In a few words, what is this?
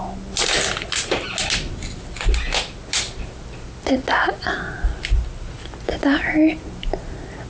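duct tape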